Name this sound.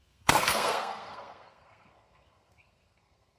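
pistol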